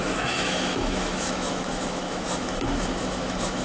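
Marker pen writing on paper: faint scratching strokes, with two light taps of the pen tip, about a second in and again near three seconds.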